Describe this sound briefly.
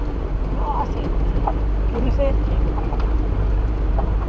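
A vehicle driving along a rough dirt and gravel road, heard from inside the cab: a steady low rumble of engine and tyres with scattered knocks and rattles over the stones.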